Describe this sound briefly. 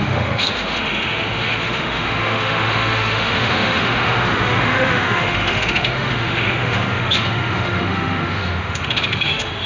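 Budgerigars chirping, short scattered chirps over a steady din of traffic.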